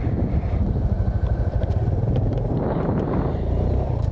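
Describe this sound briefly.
Honda Biz 125 motorcycle engine running as the bike is ridden along, with heavy wind rumble on the mic.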